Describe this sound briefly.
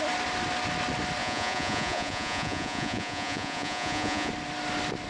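Anderton Boat Lift's caisson gate machinery running with a steady hum of several held tones as the guillotine gate is raised.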